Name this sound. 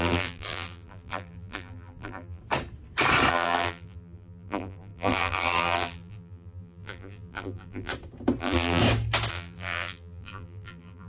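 drill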